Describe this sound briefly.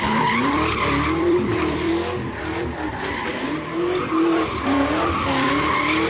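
Cars doing donuts on pavement.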